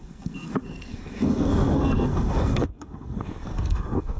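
Rumbling handling noise on a chest-mounted camera's microphone, with a sleeve rubbing close against it. It starts about one and a half seconds in, cuts off sharply just before three seconds, then builds up again.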